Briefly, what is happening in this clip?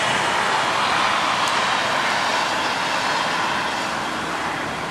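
Highway traffic passing with tyre noise.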